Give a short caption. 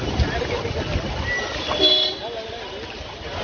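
Footsteps wading and splashing through ankle-deep floodwater on a street, with people's voices around.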